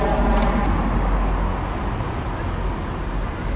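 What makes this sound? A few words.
traffic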